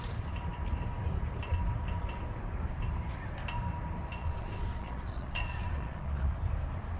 Oulu City Theatre, Oulu, Finland - Friday evening in front of the City Theatre
Recorded between the City Theatre and library on a warm summer friday. Lots of people moving towards and from the city. Loud cars and motorbikes going to the parking lot of the library to hang out. Zoom H5 with default X/Y capsule.
Manner-Suomi, Suomi, 12 June 2020, ~20:00